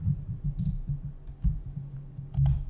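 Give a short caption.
Typing on a computer keyboard: irregular key taps and clicks.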